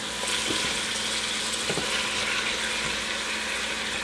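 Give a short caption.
Beef strips and chopped onion sizzling in oil in a stainless steel pot over medium heat as they brown, a steady hiss. Scattered clicks of the stirring utensil knock against the pot.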